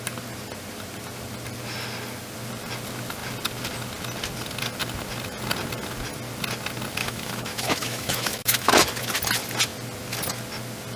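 Soldering iron and tweezers working flux-covered pads on a circuit board: scattered small clicks and crackles, with a burst of louder crackling about eight and a half seconds in, over a steady low electrical hum.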